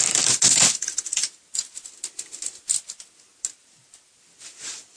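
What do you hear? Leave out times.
Mesh screen door of a reptile terrarium being handled and opened by hand.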